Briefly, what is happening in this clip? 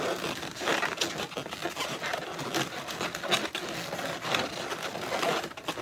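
Latex modelling balloons being twisted and worked together by hand, rubbing and squeaking against each other with small crinkly clicks.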